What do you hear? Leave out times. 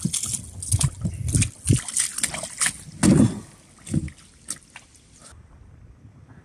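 Rubber boots squelching and splashing through wet mud and shallow water.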